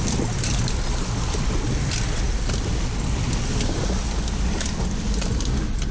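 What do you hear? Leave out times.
Inside the cab of an older four-wheel drive driving slowly over a rocky creek crossing and dirt track.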